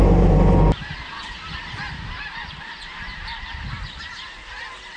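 A skid-steer loader's engine running loudly, cutting off suddenly about a second in; after it, a flock of geese honking, with many overlapping calls.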